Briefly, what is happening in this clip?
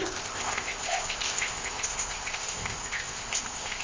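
Breaded fish fillet frying in hot cooking oil in a pan: a steady sizzle with crackling, and a few sharper clicks.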